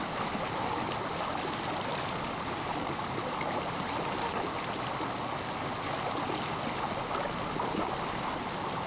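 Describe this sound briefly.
Stream water running steadily, with a few brief ticks over it.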